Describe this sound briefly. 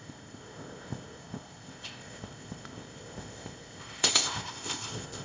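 Mostly quiet with a few faint taps.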